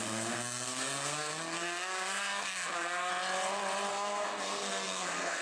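SEAT rally car's engine revving hard under acceleration, its pitch climbing, dipping at a gear change about two and a half seconds in, then climbing again.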